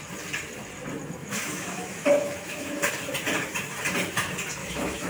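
Metal tongs scraping and tapping in a frying pan while food fries, a run of irregular light clicks and scrapes over a steady hiss.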